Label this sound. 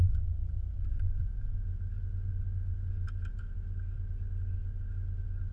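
car engine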